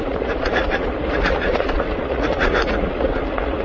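Bajaj Avenger 220 motorcycle riding over a rough, broken gravel road. The engine and tyre noise run steadily, with frequent short rattles and knocks as the bike jolts over the bumps.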